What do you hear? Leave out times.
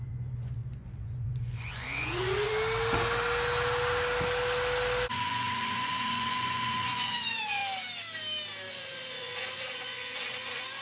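Corded Dremel rotary tool cutting and grinding a notch in a sheet-metal exhaust shield. The motor whines up to speed and its pitch sags each time the bit bites into the metal. It stops and starts again several times.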